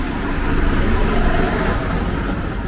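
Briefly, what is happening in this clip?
Street traffic: a motor vehicle passes.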